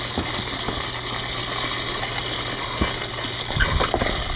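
Steady rush of moving pool water over a constant low hum, with a few light knocks near the end.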